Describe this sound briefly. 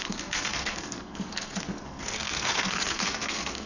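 Wrapped packets of seasoned laver (gim) crinkling and rustling as they are handled and shuffled in the hands, a dense run of irregular crackles.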